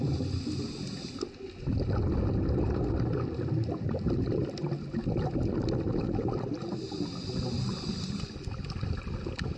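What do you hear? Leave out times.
A scuba diver breathing through a regulator, heard underwater through the camera housing: long spells of bubbling exhalation alternate with short hisses of inhalation, four breaths in all.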